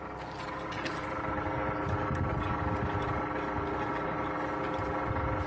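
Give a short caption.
Beninca Bull 8 sliding-gate operator running.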